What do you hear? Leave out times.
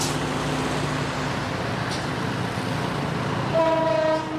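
Vintage buses driving slowly past one after another, their engines running.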